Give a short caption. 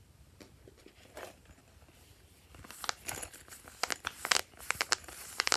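Plastic zip bags of glitter stars crinkling and rustling as they are opened and handled, with sharp little clicks of the sprinkles.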